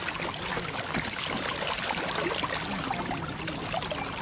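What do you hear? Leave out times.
Water splashing and churning as a packed mass of catfish thrashes at the surface in a feeding frenzy over thrown food. It is a continuous wash made up of many small, quick splashes.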